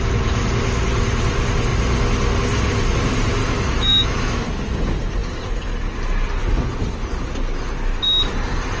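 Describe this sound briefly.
Diesel engine of a lorry loaded with iron, running steadily under way with road noise.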